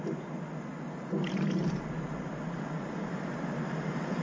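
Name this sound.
bulbul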